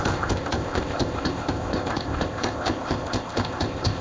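Mechanical power hammer striking a hot steel bar in a steady run of blows, about four a second, over the low running hum of its drive.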